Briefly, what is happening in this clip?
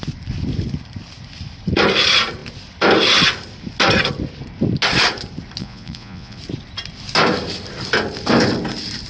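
Straw-bale bonfire crackling while a pitchfork rustles through straw and scrapes on a metal trailer bed.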